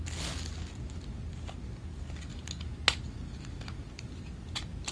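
Small plastic clicks from a lipstick tube and its cap being handled, with a brief rustle under a second in; the sharpest click comes about three seconds in, and two more come near the end.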